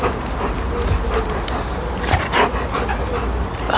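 A German Shepherd panting close to the microphone, with short irregular breaths. One soft thump comes a little past halfway.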